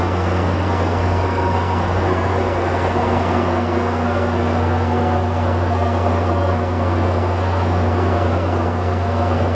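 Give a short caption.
Metra diesel passenger locomotive running with a steady low engine drone as it pulls slowly out past the platform.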